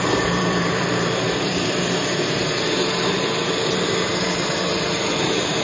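Roomba robot vacuum running: a steady whir from its fan and brushes, with a faint low hum.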